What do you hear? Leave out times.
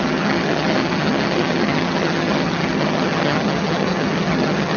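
R62A New York City subway train rolling slowly into an underground station: a steady rumble of wheels on rail under a constant low hum.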